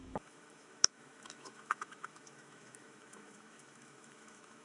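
Light handling clicks of a ceramic plate and small matcha cookies on a table: one sharp click about a second in, then a few soft ticks as a cookie is picked up and broken.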